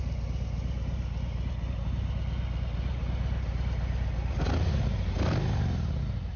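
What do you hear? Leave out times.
Harley-Davidson FXDR 114's 1868 cc Milwaukee-Eight V-twin idling steadily.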